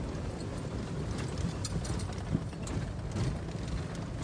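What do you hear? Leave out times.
Jeep Wrangler JK driving on an unpaved backcountry road: steady low road and engine rumble with scattered knocks and rattles from bumps.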